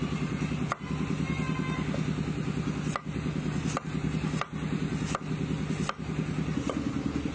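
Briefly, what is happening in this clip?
Steady low motor drone.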